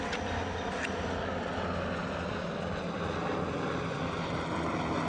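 Two helicopters flying over, a steady low drone of rotors and engines that cuts off suddenly near the end.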